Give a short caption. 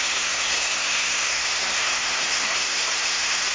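Steam hissing steadily and loudly from low on the side of an NG15 2 ft gauge steam locomotive.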